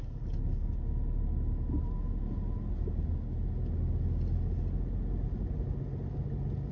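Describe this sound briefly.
Steady low rumble of a car driving on a wet road, heard inside the cabin.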